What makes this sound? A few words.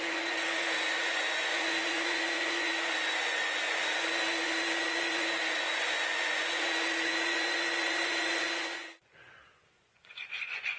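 belt sander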